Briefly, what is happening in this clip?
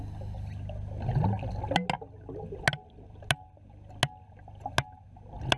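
Underwater sound at a diver's helmet during wet welding.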